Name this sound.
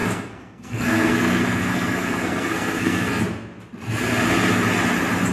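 overlock machine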